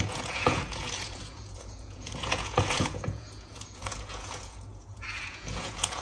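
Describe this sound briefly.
Salad being tossed with kitchen tongs in a wooden bowl: wet, squishy rustling of lettuce, chicken and creamy dressing in irregular strokes, with now and then a sharp click of the tongs.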